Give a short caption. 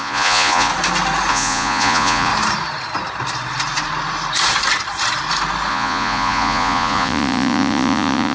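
Automated side-loading garbage truck emptying carts.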